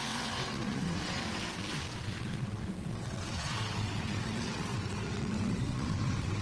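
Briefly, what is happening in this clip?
Engines of lifted Chevy mud trucks running and revving as they churn through a mud bog.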